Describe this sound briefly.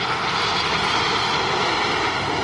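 Jet engines of a four-engined Boeing 747 landing, running loud and steady with a whine that slowly falls in pitch.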